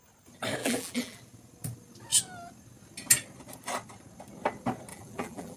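Steel pincer tongs clicking against the rim of an iron tawa as it is gripped and tilted, a run of sharp metallic clicks in the second half. About half a second in comes a short rough vocal sound like a cough, and a brief falling squeal follows shortly after.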